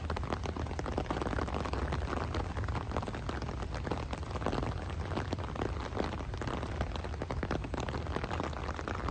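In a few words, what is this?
rain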